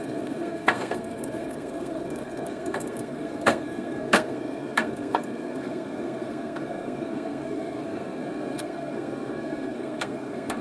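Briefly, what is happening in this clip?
Red-hot 5160 spring-steel dagger blade quenched in oil.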